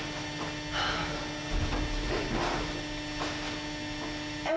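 Steady electrical hum with a few faint knocks in the middle; a voice starts speaking near the end.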